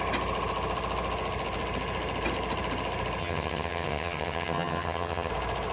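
Diesel semi-truck engine idling steadily, with a sharp click just after the start.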